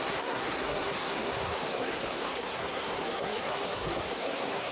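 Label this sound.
stream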